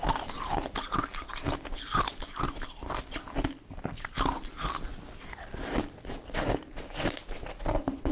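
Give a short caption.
Crushed ice, pressed into blocks, being bitten and chewed close to a clip-on microphone: a dense, irregular run of crunches and cracks.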